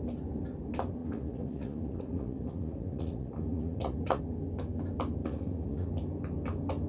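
Scattered light clicks and taps of a plastic food container being handled, over a steady low hum.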